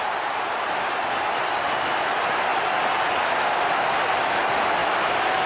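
Large football crowd cheering a goal just scored, a steady, loud roar that swells slightly.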